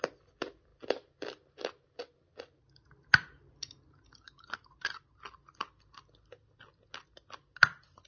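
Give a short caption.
A person chewing a big piece of chalk dipped in paste, close to the microphone.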